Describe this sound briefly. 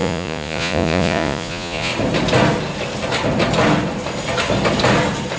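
Cold-heading (cold-forging) bolt-making machines running.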